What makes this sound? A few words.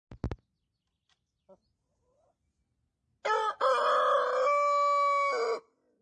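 rooster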